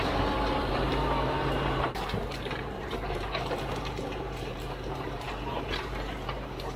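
Caterpillar D4 crawler dozer working through gorse: a steady diesel engine note with a dense clatter and crackle of tracks and brush over it. The overall sound drops abruptly about two seconds in.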